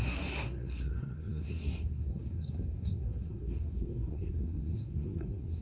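Hands squeezing and packing crumbly cereal groundbait around a spring feeder: a soft rustle, with a short burst of crunching at the start and a smaller one about two seconds in. Under it runs a steady high-pitched insect trill.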